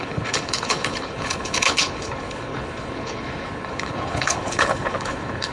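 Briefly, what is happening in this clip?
Irregular clicks and taps of hands handling an opened lithium (LiFePO4) battery, moving its hard plastic case shell and the stiff yellow liner around the cell pack.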